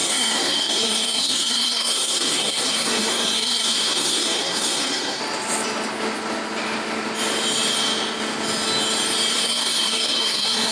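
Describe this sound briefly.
CNC lathe machining a steel tube under coolant spray.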